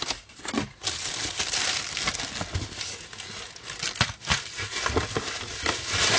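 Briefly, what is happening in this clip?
A wrapped cardboard parcel being cut and torn open by hand: irregular tearing and crinkling of paper and plastic wrapping, with scattered scrapes and knocks of cardboard.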